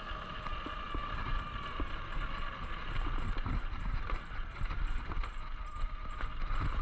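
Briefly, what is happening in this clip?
Talaria Sting electric dirt bike riding over a rough dirt and gravel trail: the motor's high whine rising and falling with the throttle, over tyre crunch, rattling knocks from the bike and wind rumble on the microphone.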